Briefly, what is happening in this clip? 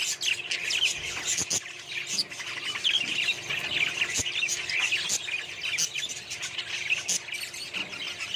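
Many budgerigars chattering together: continuous warbling and chirping, dense and high, with frequent sharp chirps.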